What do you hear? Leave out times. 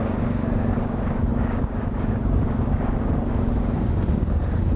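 Motorcycle engine running at road speed under heavy wind buffeting on the camera microphone.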